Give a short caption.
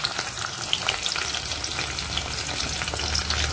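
Chopped onion, green chilli and garlic frying in hot oil in a metal kadhai.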